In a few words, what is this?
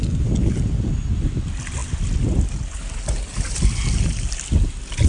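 wind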